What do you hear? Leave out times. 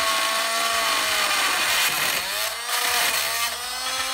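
Oscillating multi-tool running with a loud, high buzz, its pitch sagging and wavering again and again as the blade bites into a copper pipe under load.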